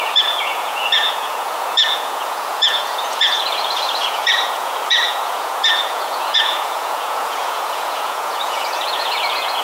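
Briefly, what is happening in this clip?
Black-tailed prairie dog barking again and again.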